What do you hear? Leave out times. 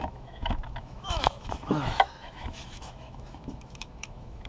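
Handling knocks and scrapes of a person getting down onto the ground to go under a truck.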